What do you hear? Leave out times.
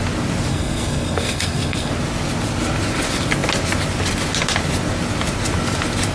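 Irregular clicks and short crinkly rustles from a plier-type hand hole punch and a clear plastic poly bag being handled, over a steady low hum.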